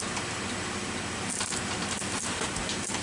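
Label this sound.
paper handling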